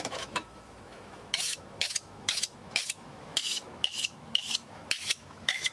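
Kitchen knife being sharpened by hand on a small handheld sharpening stone: about ten quick scraping strokes of the blade, roughly two a second, starting about one and a half seconds in.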